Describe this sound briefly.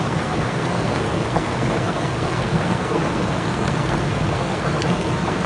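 Steady rushing of a shallow stream flowing over rocks.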